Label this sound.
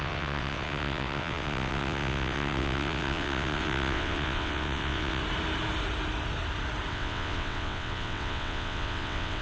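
car engine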